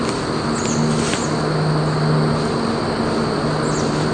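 A flying insect, such as a fly, buzzing close by with a low hum that comes and goes in stretches of about a second, with faint crunches of footsteps in dry leaves.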